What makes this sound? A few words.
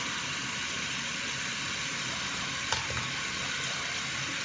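water tap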